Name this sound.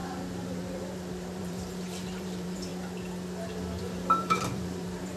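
kitchen utensils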